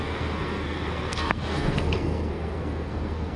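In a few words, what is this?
wind and water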